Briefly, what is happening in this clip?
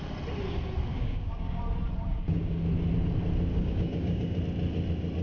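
Diesel pro stock pulling tractor engine under full load dragging a weight-transfer sled.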